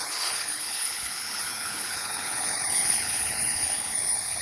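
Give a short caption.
Electric finger (belt file) sander running against a rusty steel door sill, grinding it down to bare metal.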